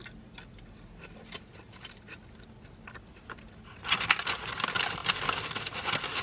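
Chewing a mouthful of burrito with faint wet mouth clicks. About three and a half seconds in, loud crackling rustle of a paper bag as a hand digs tortilla chips out of it.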